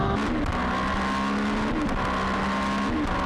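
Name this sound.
motorcycle engine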